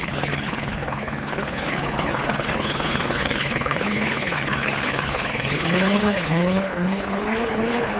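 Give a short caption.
Rally cars passing one after another through the stage in a series of cuts. Their engines rev hard, with the pitch repeatedly climbing and dropping through gear changes and lifts off the throttle.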